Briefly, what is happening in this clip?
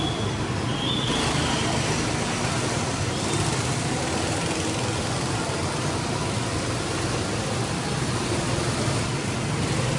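Several go-kart engines running as the karts lap a slick track, a continuous mix of engine drone and tyre noise that rises and falls slightly as karts pass.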